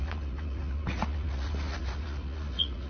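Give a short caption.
Soft rustling and a few light clicks of a black fabric backpack and its contents being handled, over a low steady hum.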